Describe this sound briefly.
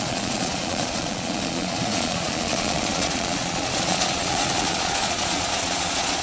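A mini tractor's 16 HP petrol engine running steadily, a continuous mechanical drone.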